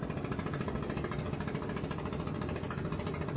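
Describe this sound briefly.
An engine running steadily with an even hum and rumble, and a few faint clicks over it.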